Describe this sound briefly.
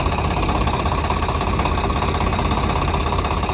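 Swaraj tractor's diesel engine idling steadily, with an even, rapid beat.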